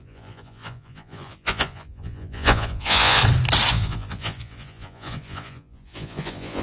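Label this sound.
cordless driver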